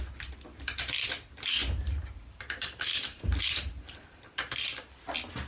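Hand ratchet wrench clicking in short, uneven strokes, with a few dull knocks, as the shifter housing's hold-down bolts are tightened down.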